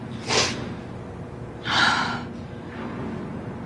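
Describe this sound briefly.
A woman taking deep, gasping breaths while she feels faint, three in all.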